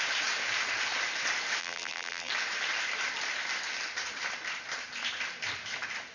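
Audience applauding, dense at first and thinning out into separate claps toward the end.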